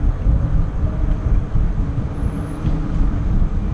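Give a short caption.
Road traffic heard during a bicycle ride: a steady low rumble.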